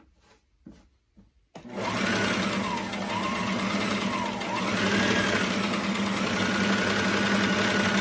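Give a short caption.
Brother domestic sewing machine stitching an understitch in three runs.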